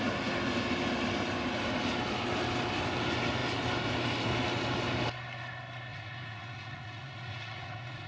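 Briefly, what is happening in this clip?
Case IH 2166 Axial-Flow combine harvesting corn: its diesel engine and threshing machinery run with a steady, loud drone.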